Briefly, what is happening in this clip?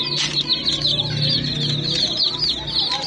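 A flock of young chicks peeping without a break, a dense chorus of short high cheeps.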